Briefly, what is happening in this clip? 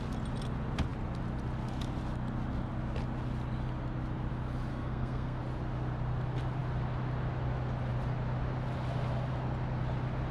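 Steady low machine hum over outdoor city traffic noise.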